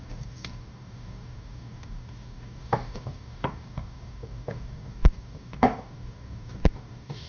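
Crafting handling noises as paper circles are glued and pressed onto a paper party hat: soft paper rustles and scattered clicks, with two sharp clicks in the second half about a second and a half apart.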